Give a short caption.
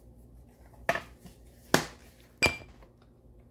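Kitchen bowls and utensils clinking and clattering: a glass bowl and a spoon knocking against a ceramic mixing bowl and a spice jar being handled over it, in irregular clicks with a few short rattles.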